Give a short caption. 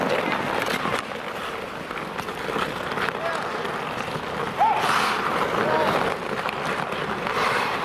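Ice hockey in play: skates scraping and carving on the ice, sticks and puck clacking in sharp knocks, and players calling out a few short shouts.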